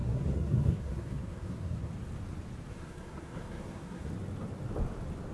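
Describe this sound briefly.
Thunderstorm.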